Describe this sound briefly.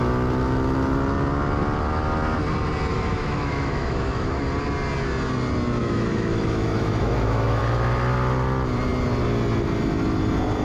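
Honda XR250 Tornado supermoto's single-cylinder engine at speed, heard onboard with heavy wind rush over the microphone.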